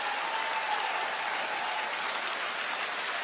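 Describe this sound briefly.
Studio audience applauding steadily after a punchline.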